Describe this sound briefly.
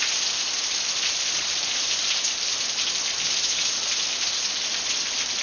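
Heavy thunderstorm downpour: rain falling steadily, a loud, dense, even hiss of drops.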